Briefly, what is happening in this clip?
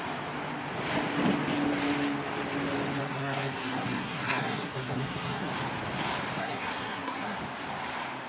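Dornier 328's Pratt & Whitney Canada PW119 turboprops on landing approach with the gear down.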